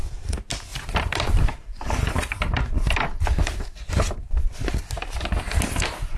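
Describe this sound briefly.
Crinkly magazine pages turned quickly one after another, a dense run of paper crinkling and rustling with sharp crackles.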